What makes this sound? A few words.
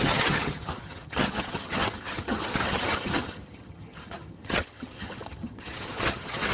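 bush rustling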